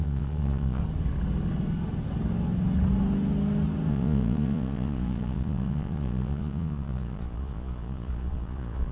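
Ford-chassis motorhome's engine heard from inside the cab, pulling away and rising in pitch under acceleration, then dropping suddenly about halfway through as the transmission shifts up, over steady road noise.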